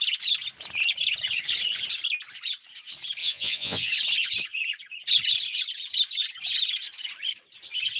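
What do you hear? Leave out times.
A flock of budgerigars chattering, a continuous dense mix of warbling chirps and calls.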